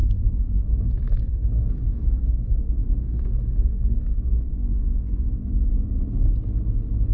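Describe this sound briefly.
A 2018 Nissan Frontier Pro-4X's 4.0-litre V6 and drivetrain rumbling steadily as the truck crawls along a rough dirt track. A few light clicks and knocks come now and then.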